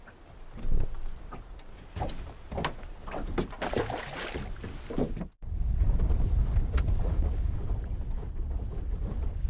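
Scattered light clicks and knocks, then, after a sudden cut about five seconds in, a steady low rumble of a fishing boat running across the lake.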